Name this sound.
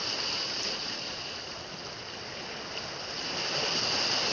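waves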